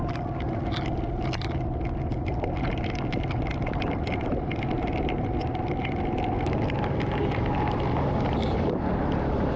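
Heavy rain on a waterlogged city street with traffic running through it: a steady low rumble of engines and moving water, with many small sharp clicks of raindrops throughout.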